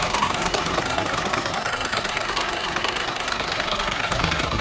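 Tractor engine running steadily, fading out at the very end.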